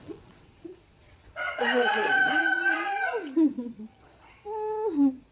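A rooster crowing: one long crow starting a little under one and a half seconds in and dropping in pitch at its end, followed about a second later by a shorter call that also falls away.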